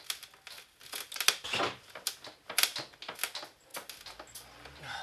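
A glued, doweled wooden cabinet panel being wrenched and pried by hand: a string of irregular knocks, creaks and cracks. It does not come free, as it is still held by screws at the top.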